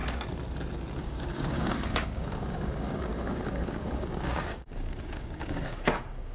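Skateboard wheels rolling on asphalt with a steady low rumble, broken by several sharp wooden clacks of the deck and tail striking the ground as tricks are popped and landed. The loudest clack comes near the end.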